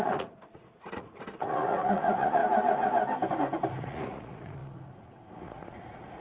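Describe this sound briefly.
1969 Plymouth Road Runner's 440 V8, heard from inside the cabin.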